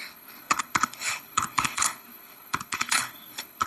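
Typing on a computer keyboard: about a dozen quick keystrokes in small uneven clusters as a short phrase is typed in.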